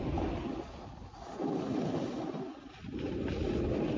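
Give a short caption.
Wind rushing over the microphone and edges scraping on groomed snow during a fast downhill run.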